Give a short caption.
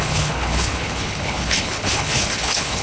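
Soft scratching and rustling as a small dog moves about inside a fabric pet play tunnel, with scattered sharp clicks.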